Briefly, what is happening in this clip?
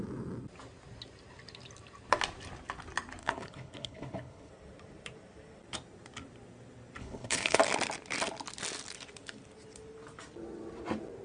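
Vanilla milk in an aluminium saucepan being handled and stirred, with liquid sloshing in stretches and a few sharp knocks of a utensil against the pot.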